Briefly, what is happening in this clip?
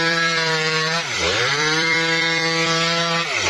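Maestro mini chainsaw's two-stroke engine running at high revs as it rips lengthwise through a coconut palm log.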